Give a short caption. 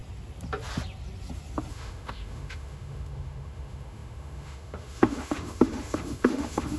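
Wooden spatula tapping and scraping against a convex iron sac griddle as flatbreads are turned, in scattered clusters of clicks over a low steady hum.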